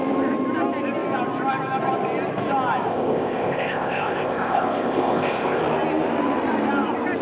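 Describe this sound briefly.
Speedway motorcycles racing on a dirt oval, several engines running at once with their pitch rising and falling as the riders throttle on and off.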